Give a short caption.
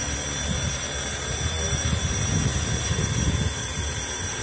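Large multirotor cleaning drone hovering and climbing, its propellers and motors making a steady drone with a thin high whine, over uneven low gusts. A hiss runs under it from the water jet that the drone sprays from its hose-fed nozzle.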